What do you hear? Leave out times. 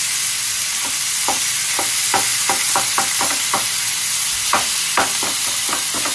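Sliced onions and tomatoes sizzling as they fry in a non-stick pan on a gas burner, with a steady hiss. A slotted wooden spatula stirs them.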